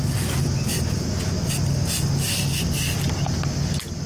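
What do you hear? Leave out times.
Knife slicing through a thick aloe vera leaf, with soft scattered clicks and scrapes as the spiny edges are trimmed and the gel is cut free. A steady high-pitched insect chirring carries on behind it, with a low hum.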